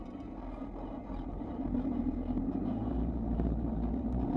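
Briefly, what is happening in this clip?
Off-road vehicle's engine running as it drives through loose sand.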